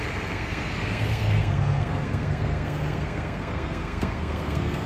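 City street traffic: a steady rumble of cars and engines, with a vehicle's engine hum swelling louder about a second in.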